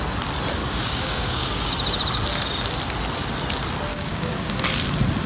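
Olive-oil-marinated shrimp and asparagus sizzling on a wire grill over charcoal, the coals crackling with many small pops. There is a brief louder burst of hissing about five seconds in.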